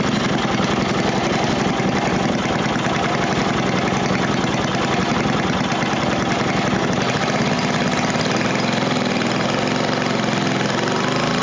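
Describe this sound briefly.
A 5 hp Briggs & Stratton single-cylinder flathead engine running with no governor, its speed set by hand at the throttle linkage.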